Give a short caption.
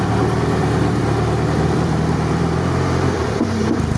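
Off-road SUV engine running steadily at low revs as it drives through deep mud and water.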